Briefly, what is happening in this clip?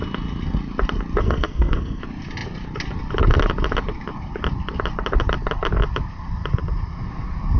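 Low rumble of a moving vehicle heard from on board.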